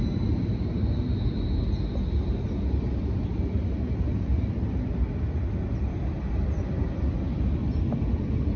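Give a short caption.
A Transport for Wales diesel multiple unit running through the station: a steady rumble of engines and wheels on the track.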